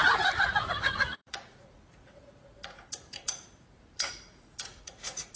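A loud voice-like sound cuts off abruptly after about a second and a half. Then comes a capuchin monkey's metal hand tool clinking and tapping against engine fittings: about nine short, sharp clicks spread over three seconds, a few with a brief ring.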